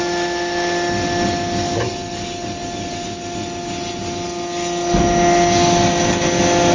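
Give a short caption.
Hydraulic metal-chip briquetting press running.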